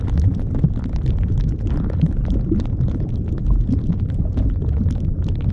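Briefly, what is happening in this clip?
Steady, loud, deep rumbling noise with scattered crackles, the masking track that a subliminal audio lays over its hidden affirmations.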